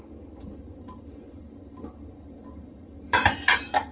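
Kitchenware clinking: a few faint ticks, then a quick run of sharp, slightly ringing clinks near the end, as vegetables are tipped from a can into a salad bowl.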